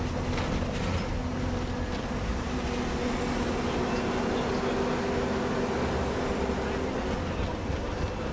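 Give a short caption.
Inside a small single-deck bus on the move.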